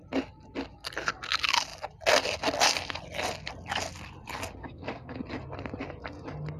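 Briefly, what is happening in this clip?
Crispy snacks being bitten and chewed.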